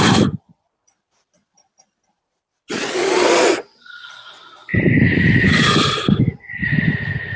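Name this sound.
breath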